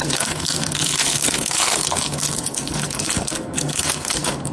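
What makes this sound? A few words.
booster pack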